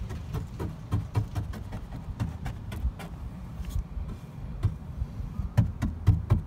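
Bristle brush dabbing resin onto a fibreglass panel: a run of quick, light, irregular taps that come thickest near the end, over a low steady rumble.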